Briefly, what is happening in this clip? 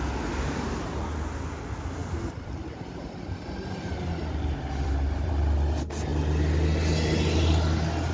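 Street traffic with a city bus passing close by.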